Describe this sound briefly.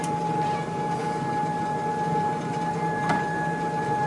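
Sole treadmill running, its motor giving a steady whine over a low hum as the belt turns.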